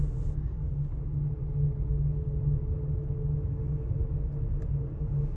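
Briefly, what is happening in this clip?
Car driving at a steady, slow speed, heard from inside the cabin: a steady low rumble of engine and tyres on tarmac with a faint steady hum, and a few light clicks.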